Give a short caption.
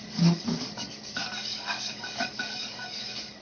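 A brush scrubbing a blackened metal pot in a stainless-steel sink: irregular scraping with knocks and clanks of the pot against the sink.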